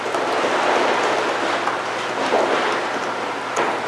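Steady hiss of background noise with a faint low hum, and a couple of faint clicks in the second half.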